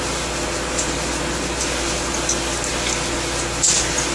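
Steady background hiss with a low hum, the room tone of a recording setup, broken by a few faint clicks, the clearest a little before the end.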